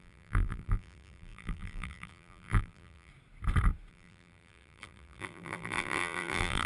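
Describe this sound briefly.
A few short, sharp knocks over an otherwise quiet stretch.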